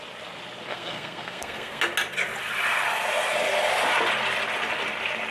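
Chicken curry with masala sizzling in an aluminium kadai, its meat juices frying down. About one and a half seconds in, a metal spoon clinks twice against the pan, and stirring then sets off louder sizzling with scraping and clicks.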